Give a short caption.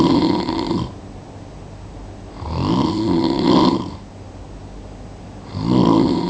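Steady, rhythmic snoring by a sleeper.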